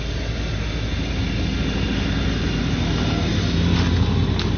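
Low rumble of a passing vehicle's engine, building steadily and loudest about four seconds in.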